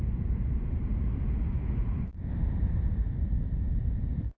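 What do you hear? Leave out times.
Running noise of a Hokuriku Shinkansen train heard from inside the passenger cabin.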